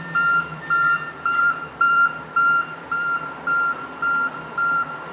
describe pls
Soundscapes > Urban
A work van backing up for a while with a beeping alarm. Eventually a crow gets involved as well.
ambience, caw, city, crow, field-recording, traffic, urban, vehicle